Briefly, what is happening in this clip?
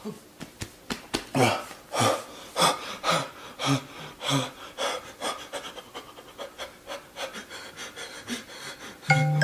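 A man panting in quick, uneven breaths through his open mouth, from the burn of a Paqui One Chip Challenge chip, with small mouth and lip sounds in between.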